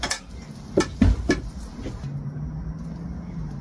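Kitchen utensils knocking and clinking against dishes, five sharp knocks in the first two seconds, as a spoon and plate are set down and a spatula is picked up. A steady low hum follows.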